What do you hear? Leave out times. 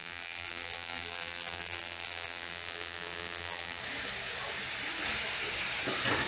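Raw chicken breasts sizzling as they fry in hot oil in a nonstick frying pan, with a few light knocks.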